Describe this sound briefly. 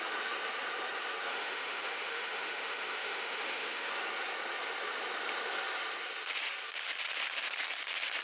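200-gram peacock fountain firework spraying sparks.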